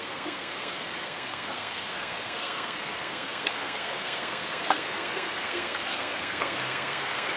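Steady rushing hiss of outdoor forest ambience, with a few faint short chirps and two sharp clicks a little after the middle.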